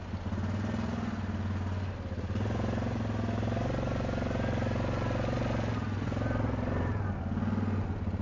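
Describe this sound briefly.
Dirt bike engine running under way, its pitch stepping up and down repeatedly as the throttle opens and closes.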